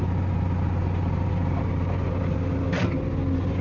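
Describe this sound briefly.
JCB 3DX Eco backhoe loader's diesel engine running steadily while it works, with occasional short knocks from the machine.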